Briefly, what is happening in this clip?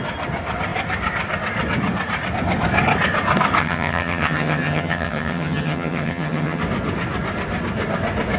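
Diesel-hauled passenger train moving away, its wheels clattering over the rails under a steady rumble that slowly fades.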